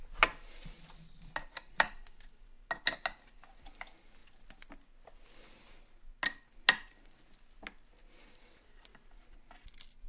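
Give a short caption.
Metal clutch parts of a Kawasaki KLX110 engine clinking and clattering as the removed clutch assembly is handled and taken apart: a string of separate sharp clinks.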